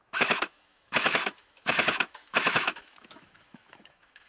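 Airsoft electric rifle (Specna Arms SA-A08 AEG) firing four short bursts of full-auto fire about a second apart, each a rapid mechanical rattle.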